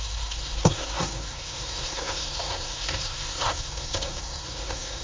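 Bacon, spinach and feta sizzling steadily in a frying pan while a wooden spatula stirs and scrapes through it, with a few short knocks of the spatula against the pan about a second in and again near four seconds.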